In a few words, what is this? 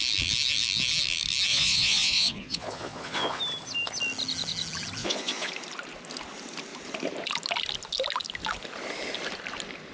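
fishing reel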